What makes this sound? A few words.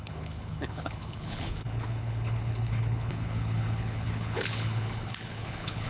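golf club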